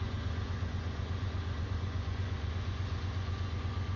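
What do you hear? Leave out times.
A lash-up of five Norfolk Southern GE diesel-electric locomotives passing slowly at close range, their engines giving a deep, steady pulsing rumble.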